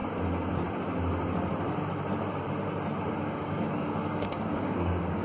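Steady background hiss with a low hum that comes and goes, and two faint clicks about four and a half seconds in.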